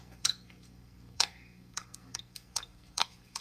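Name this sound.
budgerigar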